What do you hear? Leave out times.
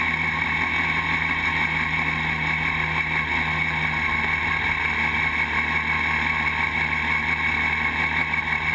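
Motorcycle engine running steadily while the bike cruises along a dirt road.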